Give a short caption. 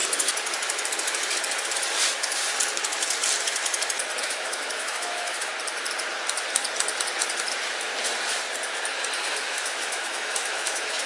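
Grooming scissors snipping through a poodle's leg fur: short, sharp metal snips in irregular runs.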